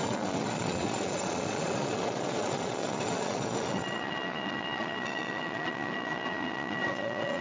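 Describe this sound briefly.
HTM GTL8 articulated trams running on street track.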